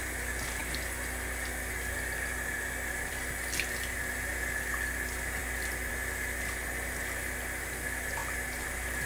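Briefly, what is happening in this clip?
A faucet running steadily into a sink while a face is rinsed clean of cleanser with splashed water.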